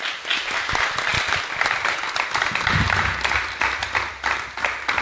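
Small audience applauding, with separate hand claps distinguishable.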